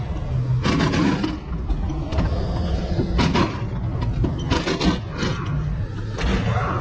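Car repair workshop background: a steady low rumble with scattered short clicks and knocks from tools and parts being handled.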